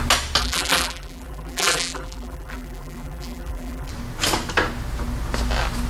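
Sharp metallic clicks and clanks of hand tools being handled, with the loudest clank about one and a half seconds in and a few more clicks near the end, over a steady low hum.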